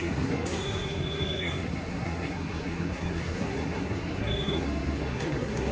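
Railway platform background: a steady low rumble of distant traffic and machinery, with a few brief high-pitched chirps and faint voices.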